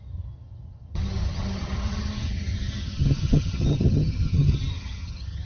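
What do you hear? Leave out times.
Large quadcopter's electric motors and propellers buzzing as it hovers close by, the pitch dipping and rising with throttle changes.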